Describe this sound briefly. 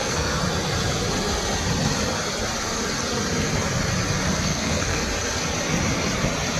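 Muddy floodwater from an overflowing reservoir rushing and churning over its spillway, a steady, unbroken rushing noise.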